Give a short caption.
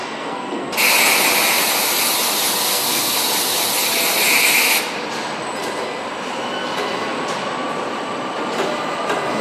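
Truck assembly-line noise: a steady clatter and hum of machinery.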